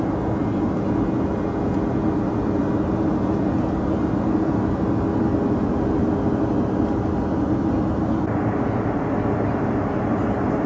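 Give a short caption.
Cabin noise inside a Boeing 737-800 jet airliner: a steady rush of engine and airflow with a faint whine on top.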